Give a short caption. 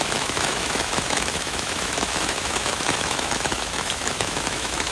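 Heavy rain falling steadily on pavement and street, a dense even hiss.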